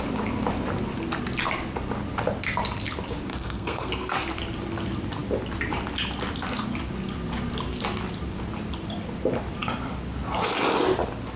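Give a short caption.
Close-up eating sounds of spicy chicken noodles.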